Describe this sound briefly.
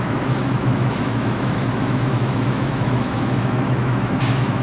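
A New York City subway train standing at the platform, its equipment keeping up a loud, steady hum.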